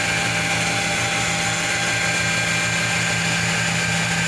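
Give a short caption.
Handheld water-fed electric stone polisher running steadily, its round pad pressed against and worked over a vertical stone wall: an even motor whine over the rush of the pad on the stone.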